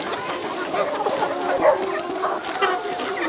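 A large flock of chickens calling all at once, many clucks and calls overlapping without a break.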